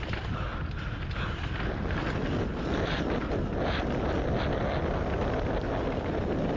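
Wind buffeting the helmet camera's microphone as a mountain bike rides down a dirt trail, a steady heavy rumble with scattered clacks and rattles from the bike and tyres on the dirt.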